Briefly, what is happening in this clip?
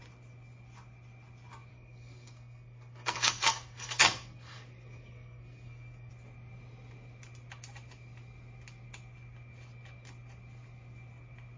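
Handheld power drill with a twist bit drilling a hole through an aluminum angle support rail.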